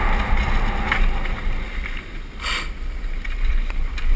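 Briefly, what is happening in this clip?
Downhill mountain bike rolling fast over a dirt trail: tyres crunching on dirt and gravel under a steady rumble of wind on the microphone.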